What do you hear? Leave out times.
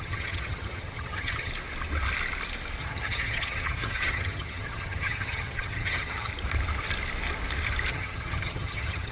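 Kayak paddle strokes on calm water.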